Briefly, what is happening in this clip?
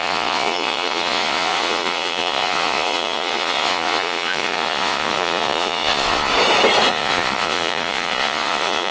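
A level-crossing bell rings in a steady, rapid pulse.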